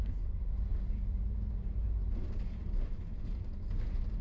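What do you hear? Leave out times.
Double-decker bus heard from inside on the upper deck: a deep steady rumble of the engine and running gear. The engine note rises and falls several times as the bus pulls through its gears, with occasional knocks and rattles from the body.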